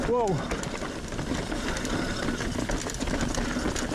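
Trek Fuel EX 7 full-suspension mountain bike clattering down a chunky, rocky descent: quick irregular clicks and knocks from tyres and bike hitting rock over a steady rushing noise.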